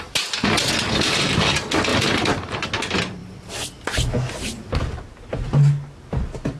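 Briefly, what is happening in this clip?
Gear clattering, knocking and rattling as items are moved around and handled in a plastic storage tote.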